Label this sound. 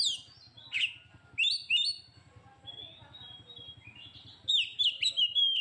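magpie-robin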